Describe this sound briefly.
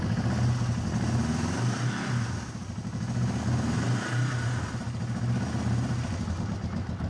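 1974 Honda CL450 Scrambler's parallel-twin engine idling with an even pulse, running for the first time in about 30 years.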